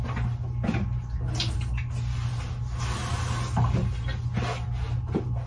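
Kitchen sink faucet running briefly: a soft hiss of tap water as a little is added to a pan. Around it are a few light knocks and clinks of the pan and faucet being handled.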